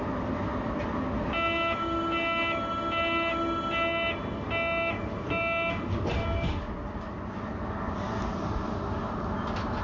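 Berlin U-Bahn HK06 train's door-closing warning: a run of beeps on one pitch lasting about four seconds, then a thud about six seconds in as the doors shut. Near the end the traction motors start a rising whine as the train pulls away from the platform.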